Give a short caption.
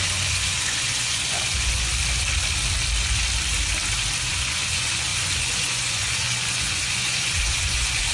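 Scallops searing in melted butter in a hot cast iron pan, a steady sizzle.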